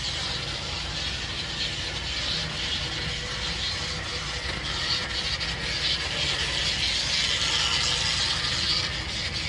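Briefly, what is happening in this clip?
Gem model diesel switcher running on the layout: the small electric motor buzzes and the wheels click over the rails, swelling and fading a little.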